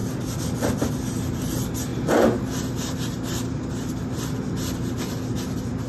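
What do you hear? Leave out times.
Fingers rubbing and smoothing the outside of a coil-built clay pot, blending the coil seams. A faint steady rubbing with a few short louder scuffs.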